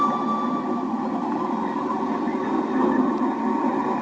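Film soundtrack: a held orchestral chord fading out in the first second, giving way to a steady, dense rumbling noise.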